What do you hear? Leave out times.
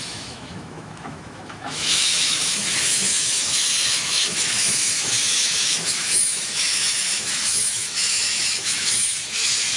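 Narrow-gauge steam locomotive blowing off a loud, steady hiss of steam, with steam billowing from its cylinder drain cocks.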